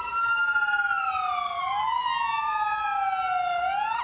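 Two police vehicle sirens wailing at once, each slowly rising and falling in pitch out of step with the other, so the two tones cross.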